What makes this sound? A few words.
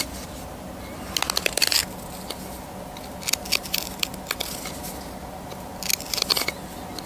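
scraping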